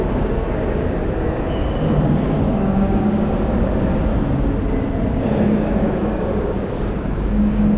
berlin, donaustraße: rathaus neukölln, bürgeramt, treppenhaus - the city, the country & me: neukölln townhall, citizen centre, stairwell
the city, the country & me: february 18, 2013
Berlin, Deutschland, European Union, 18 February 2013